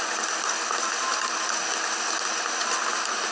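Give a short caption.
Wooden spatula stirring enoki mushrooms and cabbage in a frying pan, with scattered light taps and scrapes over a faint sizzle.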